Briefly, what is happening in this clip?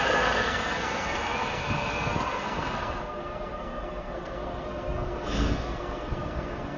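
Red DB electric locomotive passing through a station.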